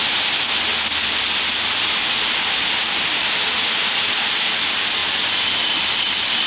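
Steady rain falling on the pavement and wet road, an even hiss that stays constant throughout.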